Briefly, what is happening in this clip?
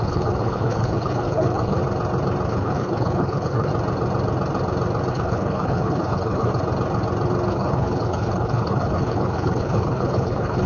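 John Deere compact tractor's diesel engine idling steadily.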